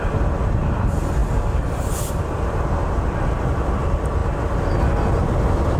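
Diesel-electric locomotive 4120, which the speaker takes to have a Caterpillar engine, idling steadily with a low rumble while standing at the head of its train. A brief hiss comes about two seconds in.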